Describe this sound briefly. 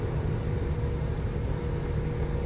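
Alstom LINT 41 H diesel multiple unit standing with its diesel engines idling.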